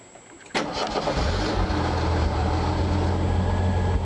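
1985 Jeep CJ7 engine on a Weber carburetor restarting: it catches suddenly about a second in and settles into a rough idle. The roughness is the rough idle the owner is still trying to cure, along with a badly set choke.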